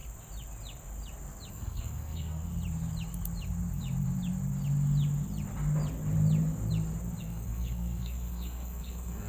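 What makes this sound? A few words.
chicken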